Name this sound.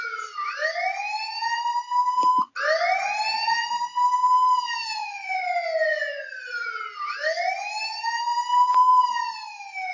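siren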